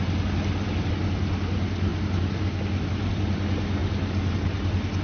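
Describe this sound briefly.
Steady hiss of heavy rain during a thunderstorm, with a low steady hum underneath.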